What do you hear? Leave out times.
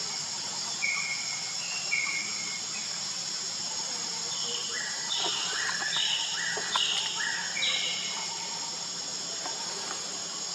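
Steady, high-pitched chorus of insects such as crickets.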